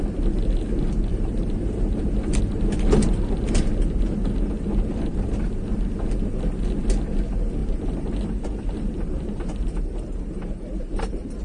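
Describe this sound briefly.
Steady low rumble of a vehicle being driven, engine and road noise together.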